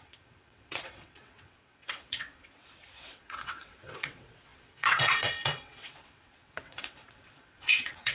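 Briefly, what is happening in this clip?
Eggs tapped and cracked against a stainless steel mixing bowl, the bowl ringing briefly: scattered sharp knocks.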